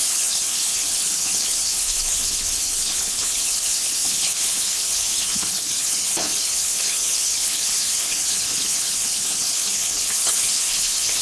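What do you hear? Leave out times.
Marinated chicken frying in hot oil in a pan.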